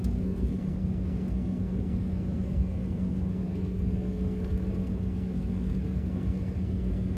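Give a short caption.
Jet airliner cabin noise while taxiing.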